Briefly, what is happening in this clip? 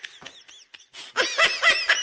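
Laughter.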